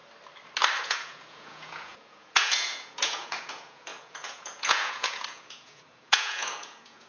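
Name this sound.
toy gun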